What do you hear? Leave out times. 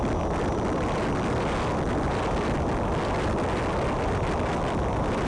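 Wind and airflow rushing over the microphone of a wing-mounted action camera on a flying RC plane: a loud, steady rush.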